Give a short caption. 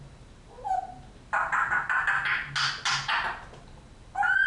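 African grey parrot calling: a few short whistles.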